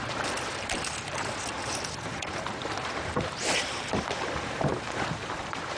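Water slapping and splashing against a small boat: a steady wash of water and wind, broken by several sharp slaps and one longer splash a little past halfway.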